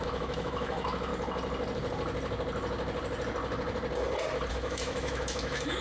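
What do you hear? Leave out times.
DeLonghi La Specialista Prestigio espresso machine's pump buzzing steadily as it runs its first rinse cycle, pushing water out through the spout.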